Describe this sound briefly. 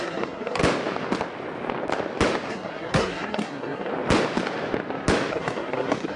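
Evolution Fireworks Rambam 3.0 consumer firework cake firing.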